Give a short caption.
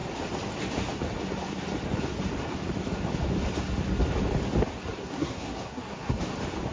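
Pakistan Railways passenger train running on the main line, heard from a coach window: a steady rumble of wheels on rails, with irregular clicks and knocks as the wheels cross the track.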